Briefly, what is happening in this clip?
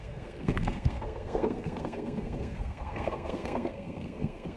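Mountain bike riding a rough trail: continuous wind rush on the microphone over the low rumble and rattle of the tyres and frame.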